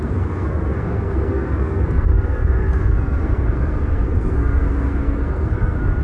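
Steady low rumble of engines and traffic, with a few faint short hums over it.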